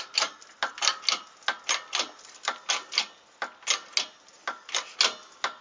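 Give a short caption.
Hydraulic bottle jack of a Harbor Freight shop press being pumped by its handle.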